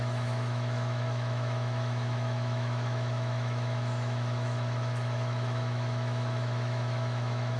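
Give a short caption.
G0704 milling machine's spindle running with a steady hum while a cutter bores a counterbore in a metal plate.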